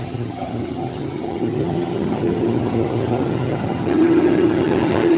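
Electric train on the Tobu Isesaki Line running, with a steady rumble and a motor whine that comes in about one and a half seconds in and rises slowly in pitch as it grows louder.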